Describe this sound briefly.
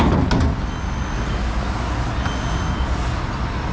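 Road traffic and vehicles running nearby as a steady rumble, with several clusters of sharp clicks and knocks.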